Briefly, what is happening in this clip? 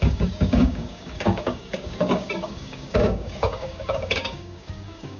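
Hand-washing dishes at a kitchen sink: water running from the tap, with repeated knocks and clinks of dishes and glassware against the sink, most of them in the first two-thirds.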